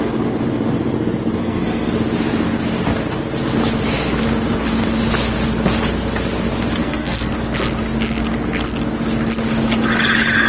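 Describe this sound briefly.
A steady low engine hum.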